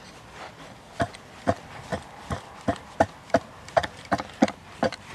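A rapid, even series of sharp knocks, about three a second, starting about a second in and running for some four seconds.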